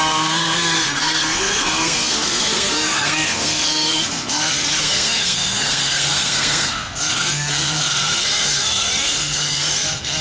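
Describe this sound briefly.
Small two-stroke engines of radio-controlled off-road buggies revving hard as they race over sand, the pitch climbing and falling again and again.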